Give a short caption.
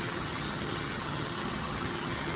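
Steady workshop hum with a constant high-pitched whine, and a few sharp clicks from the plastic tail-light unit as its wiring connector is unplugged and the lamp is handled.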